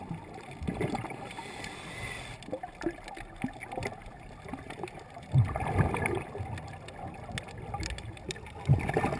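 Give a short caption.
Scuba regulator breathing underwater, heard through a GoPro's waterproof housing.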